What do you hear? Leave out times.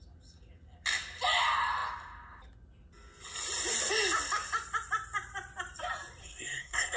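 Water from a bucket splashing over two girls.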